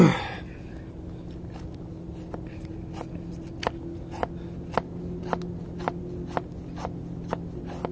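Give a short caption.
A man coughing a dry, tickly irritation cough: a short cough early on.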